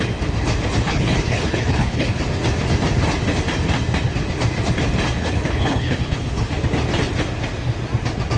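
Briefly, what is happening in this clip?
Passenger coaches of an express train rolling past at speed, their wheels clicking steadily over the rail joints.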